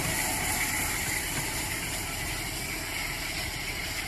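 Bulleid Battle of Britain class steam locomotive 34081 and its train running along the track, a steady rumble that slowly fades as the train draws away.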